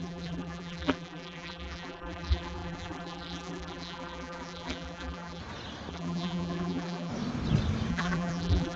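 Wind through potted poplar saplings, their leaves rustling and fluttering continuously, with many short, high, crisp ticks. From about two-thirds in, gusts of wind rumble on the microphone grow louder.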